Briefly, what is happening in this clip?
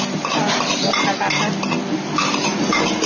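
Metal fork scraping and tapping against a plastic plate, pushing seasoning powder off it into a plastic mixing bowl, in quick, irregular strokes.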